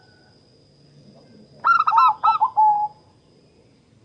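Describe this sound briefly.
Zebra dove (perkutut) cooing.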